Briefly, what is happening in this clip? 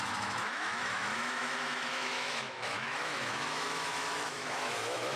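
Mega mud truck's engine revving hard, its pitch rising and falling again and again as the throttle is worked around the dirt course.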